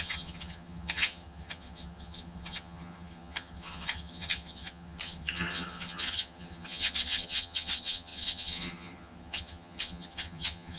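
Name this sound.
handling noise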